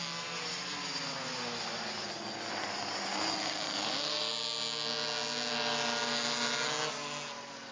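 Pocket bikes racing, their small two-stroke engines buzzing at high revs, several at once. The pitch slides up and down as they accelerate and lift off through corners, climbs about halfway through, then drops and fades near the end.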